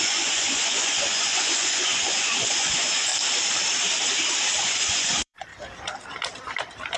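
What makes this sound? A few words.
insects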